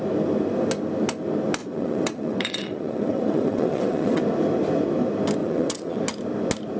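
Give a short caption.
Blacksmith's hammer striking a red-hot steel bar on an anvil, bending a hook.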